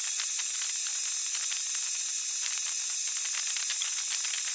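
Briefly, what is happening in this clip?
Engine oil trickling in a thin stream from the crankcase drain into a plastic drain pan: a faint steady hiss with fine irregular ticks.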